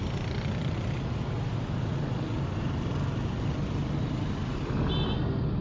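Street traffic noise and wind rumble on a handlebar-mounted camera's microphone while cycling, with motorcycles and tricycles passing. A brief high beep about five seconds in, and the sound cuts out for a moment near the end.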